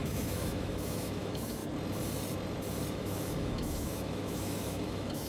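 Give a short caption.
SB88 spray booth extractor fan running steadily with a low hum, while an Iwata HP-CH airbrush hisses in short bursts.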